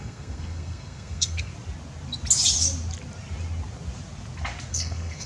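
A few short, high-pitched animal squeaks, the loudest about two and a half seconds in, over a low rumble.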